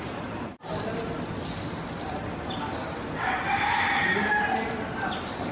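Hot water poured from a kettle into a plastic cup of instant noodles, with a rooster crowing in the background about three and a half seconds in.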